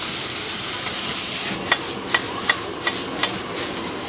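Stir-fry sizzling and hissing loudly in a hot wok just after liquid is squeezed into it. From about halfway through, a metal ladle knocks against the wok in a steady rhythm, about three strikes a second, as the food is tossed.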